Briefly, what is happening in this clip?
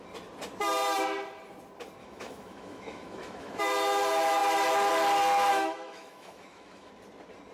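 EMD SD38-2 diesel locomotive's air horn blowing, heard from aboard the moving train.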